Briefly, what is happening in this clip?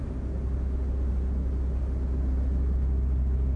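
A ship's inboard engine running steadily while the clipper motors with its sails furled: a low drone with a steady hum.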